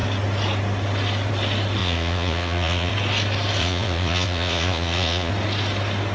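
Heavy diesel engine of construction machinery running steadily with a constant low hum, with irregular faint clinks and rattles over it.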